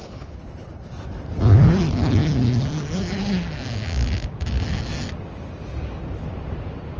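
A zip being drawn and fabric rustling for a few seconds, starting about one and a half seconds in, with a short break near the end. Under it a man makes a low wordless sound, a groan or hum.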